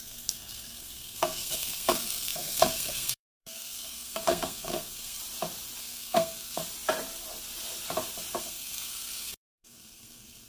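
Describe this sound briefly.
Raw ground beef sizzling in hot oil with chopped onion in a non-stick frying pan while a wooden spatula breaks it up and stirs it, with many sharp taps and scrapes of the spatula against the pan.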